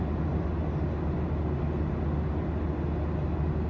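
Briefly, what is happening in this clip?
Steady low drone of a Boeing 737 in flight, heard inside the passenger cabin at a window seat: jet engine noise and airflow blended into one even rumble.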